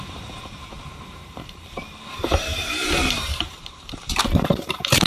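Motorcycle crash: the engine and wind noise drop away under hard braking, a brief squeal comes about two and a half seconds in, then a run of sharp knocks and scraping builds to a very loud impact at the very end as the bike goes down.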